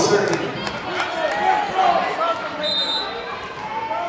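Gym crowd and players calling out between rallies in a volleyball game, scattered voices echoing in the hall, with a short referee's whistle about three seconds in signalling the next serve.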